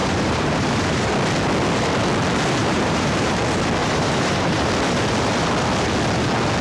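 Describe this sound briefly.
Loud, steady rush of wind and road noise from a car travelling at freeway speed, heard from inside the car.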